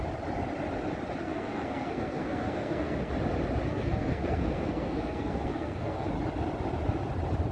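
Steady rushing wash of ocean surf on a sandy beach.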